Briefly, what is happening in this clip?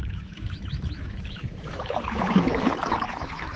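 Water trickling and pouring through a leaky beaver dam.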